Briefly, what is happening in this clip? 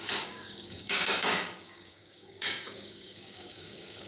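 Coconut, sugar and water mixture sizzling in a nonstick pan as it is stirred and cooked down toward dry.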